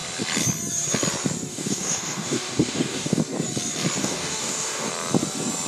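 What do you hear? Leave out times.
Electric Align T-Rex 550 RC helicopter flying aerobatics: a high motor whine and rapid rotor-blade chop, its pitch rising and falling as the rotors load and unload through the manoeuvres.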